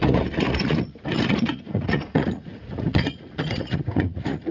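Ratchet straps, chains and metal hooks clanking and rattling in a pickup truck bed as they are picked up, dropped and shifted around, in irregular knocks.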